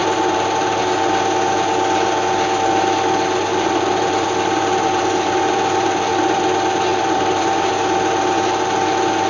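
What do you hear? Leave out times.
Film projector running: a steady motor and fan whir with a constant hum and fixed whining tones, unchanging throughout.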